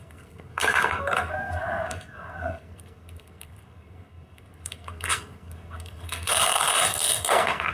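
Plastic toy vegetable pieces set down with a clatter about half a second in. Near the end comes a loud, rough rip as a plastic toy knife pulls apart the velcro holding the halves of a toy bitter gourd together.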